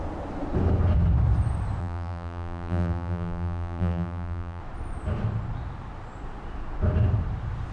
Norwich Southern Bypass, Norwich, UK - Underneath A47 Roadbridge
Recorded with a Zoom H1n with 2 Clippy EM272 mics arranged in spaced AB.
East of England, England, United Kingdom